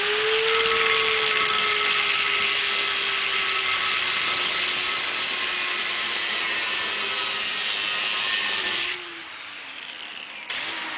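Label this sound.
angle grinder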